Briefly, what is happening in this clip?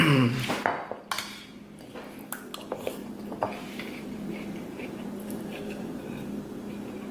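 Metal spoon clinking and scraping against a plate of rice and fried crab while eating, with several sharp clinks scattered through.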